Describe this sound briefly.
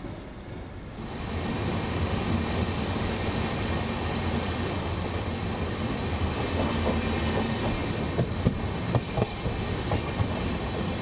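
Shatabdi Express passenger train moving off and picking up speed, its wheels rumbling and clicking over the rail joints.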